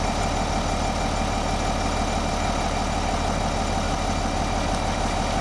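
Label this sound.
engine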